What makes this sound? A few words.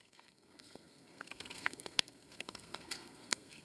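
knife carving wood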